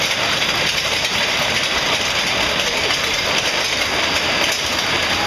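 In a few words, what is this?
roller coaster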